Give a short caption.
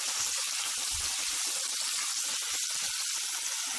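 Oil sizzling steadily as breaded chicken strips shallow-fry in a pan.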